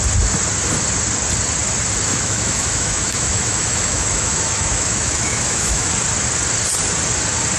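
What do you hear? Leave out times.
Insects such as crickets trilling steadily in a high, continuous tone.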